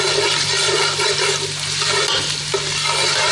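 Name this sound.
frying food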